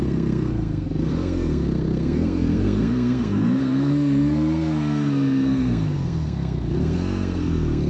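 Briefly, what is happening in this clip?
Dirt bike engine running hard under the rider, its revs rising and falling constantly with the throttle.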